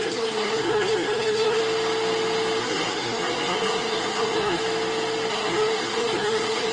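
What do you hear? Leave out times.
Benchtop metal lathe running under an aggressive turning cut, about a quarter inch off the diameter of a metal bar. It makes a steady whine with one strong tone over an even machining hiss.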